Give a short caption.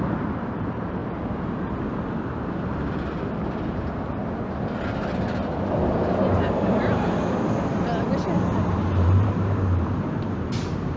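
Steady traffic noise on a busy downtown street, cars and buses passing.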